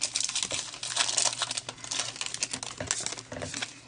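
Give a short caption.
Crinkling and rustling of a foil Pokémon booster pack wrapper and its trading cards being handled, with many small irregular clicks.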